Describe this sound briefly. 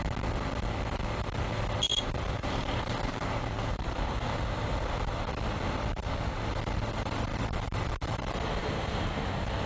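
A motorcycle ridden at speed, heard from the rider's own camera.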